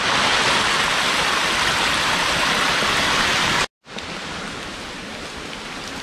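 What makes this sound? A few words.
running water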